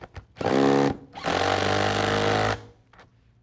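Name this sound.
power tool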